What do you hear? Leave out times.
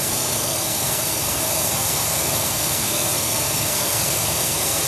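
Aerosol spray can of clear coat spraying the restored headlight lens.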